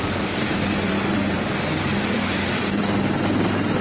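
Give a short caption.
Military helicopter's rotors and turbine engines running steadily, with a low drone under a wash of noise.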